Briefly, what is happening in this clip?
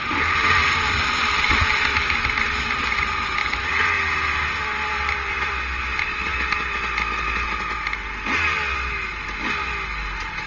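A 250 cc Honda motocross bike's engine is ridden hard, revving up and down as it accelerates and shifts, with wind rumbling on a helmet-mounted microphone.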